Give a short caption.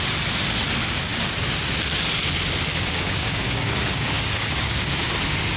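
Steady hiss of city traffic on wet roads mixed with light rain, with a low rumble of passing cars.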